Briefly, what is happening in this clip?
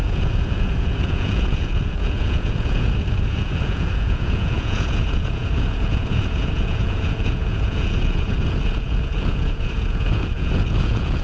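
Steady wind rush buffeting the microphone at riding speed.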